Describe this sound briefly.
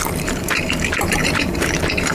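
Close-miked eating of spicy noodles: wet chewing and smacking mouth sounds made up of many short, sharp clicks.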